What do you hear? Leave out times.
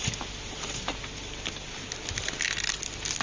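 Dry bamboo leaves and twigs crackling and crunching in irregular bursts as they are trodden on and pushed aside in a bamboo clump.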